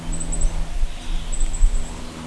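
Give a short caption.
Birds chirping in short, falling calls.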